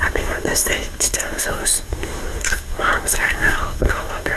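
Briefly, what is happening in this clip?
Close-miked chewing and mouth sounds from eating soft ravioli, with frequent sharp clicks of a metal fork against the plate.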